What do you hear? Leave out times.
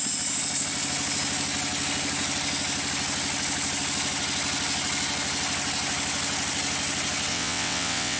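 Sawmill log band saw running with a steady, loud motor hum.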